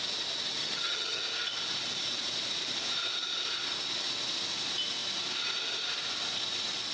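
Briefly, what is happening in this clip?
Bottling line for glass jars running: a steady loud air hiss with a high whine from the bottle cleaner, over the noise of the plastic-chain conveyor. Brief higher tones come and go, with an occasional faint click.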